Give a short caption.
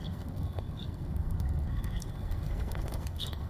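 House sparrows chirping at a seed feeder.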